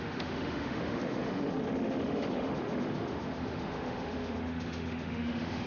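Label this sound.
engine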